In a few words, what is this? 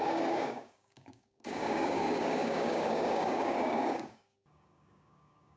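blender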